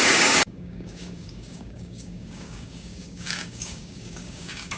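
Cast saw running steadily, then switched off abruptly under a second in, as the cast is cut off the forearm. After it, faint small clicks and rustles in a quiet room.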